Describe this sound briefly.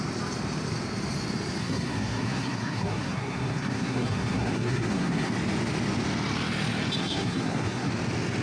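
Road traffic.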